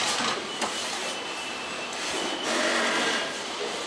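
Assembly-line machinery noise: a steady mechanical din with sharp metallic clicks near the start and just under a second in, swelling louder about three seconds in.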